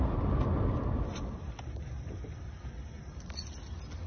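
Car road noise heard inside the cabin while driving, a steady low rumble that drops quieter about one and a half seconds in. A few light clicks, the brightest near the end.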